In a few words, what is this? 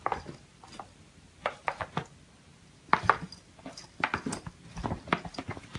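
cat pawing tablet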